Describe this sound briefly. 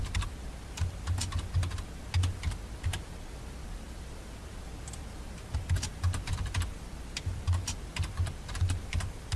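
Typing on a computer keyboard.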